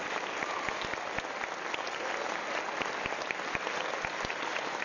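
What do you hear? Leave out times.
Auditorium audience applauding after a band piece ends.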